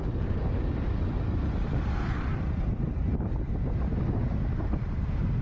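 Wind buffeting the microphone of a moving motorcycle, with the bike's engine running underneath; the hiss swells briefly about one and a half seconds in.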